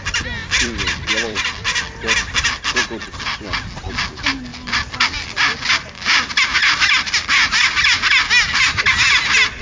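Chinstrap penguins calling in a breeding colony: many overlapping, rapidly pulsing calls that grow louder over the last few seconds.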